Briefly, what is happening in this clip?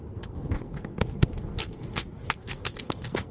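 A small shovel digging and scraping into wet earth, and footsteps through dry leaf litter: crunching and rustling of leaves and soil.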